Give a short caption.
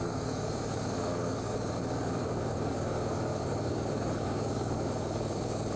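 A 13-horsepower gasoline-engine high-pressure washer running steadily under load, with the hiss of its double-barrel water jet blasting into a sheet of plywood.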